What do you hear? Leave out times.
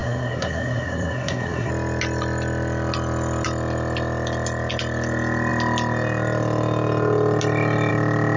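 Adler AD 4503 vacuum sealer's pump running steadily as it draws the air out of a plastic vacuum bag.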